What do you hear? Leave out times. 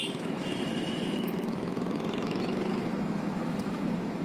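Road traffic going by steadily.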